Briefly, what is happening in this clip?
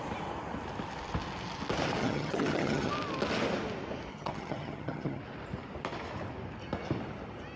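Fireworks going off.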